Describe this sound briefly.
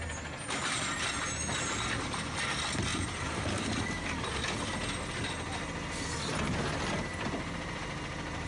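Automated side-loader garbage truck running at the kerb while its hydraulic arm reaches out and grips a wheeled trash cart, with repeated clanks and knocks.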